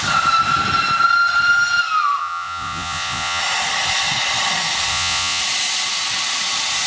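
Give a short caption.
Narrow-gauge steam locomotive hissing steam steadily.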